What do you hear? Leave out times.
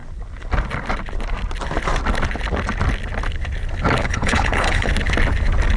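Rustling and a few sharp knocks as the model plane is handled.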